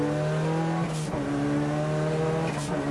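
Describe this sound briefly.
Ford Sierra Cosworth rally car's turbocharged four-cylinder engine at full stage pace, heard from inside the cabin: it revs up through the gears, with a short sharp break at each shift.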